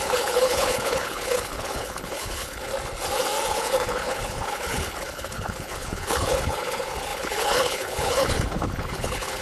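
Electric dirt bike riding, its motor whine wavering up and down with the throttle. Wind buffets the microphone, heaviest near the end.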